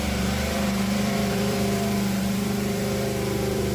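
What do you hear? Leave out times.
The Audi RS7's 4.0-litre twin-turbo V8 running steadily at idle.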